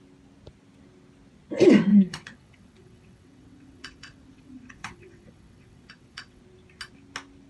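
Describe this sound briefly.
Scattered light clicks of a tabby cat's claws and collar tag on a tiled floor as it moves about.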